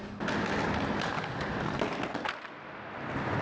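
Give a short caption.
Aggressive inline skates rolling over a concrete floor: a rough wheel rumble in two runs, broken by sharp clacks as the skates strike hard edges.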